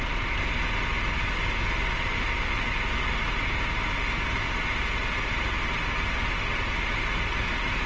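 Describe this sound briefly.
Helicopter in cruising flight, heard from inside the cabin: a steady drone of engine and rotor, a constant high whine over a low rumble, unchanging throughout.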